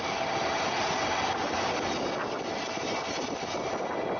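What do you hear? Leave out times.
Diesel sightseeing train, JR Kyushu's Aso Boy, pulling into the platform and rolling slowly past.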